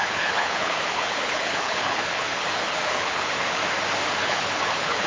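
Steady rushing hiss of sea surf and choppy waves at a river-mouth sea channel, with faint distant voices now and then.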